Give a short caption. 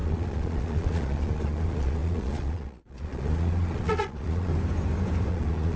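Hino AK3HR Ranger bus's diesel engine running on the road: a loud, low drone with road noise.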